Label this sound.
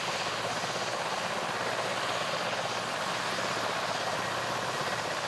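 helicopter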